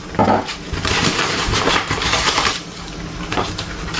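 Paper padded mailer rustling and crinkling as it is handled and a wrapped box is slid out of it, with a light knock near the end as the box lands on the wooden table.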